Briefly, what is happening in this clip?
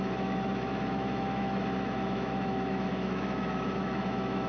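Engine running at a steady speed.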